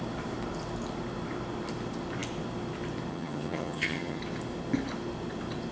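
A person chewing and slurping cheesy spaghetti noodles off a plastic fork: soft wet mouth sounds with a few small clicks, the sharpest about three and a half and four and a half seconds in, over a faint steady hum.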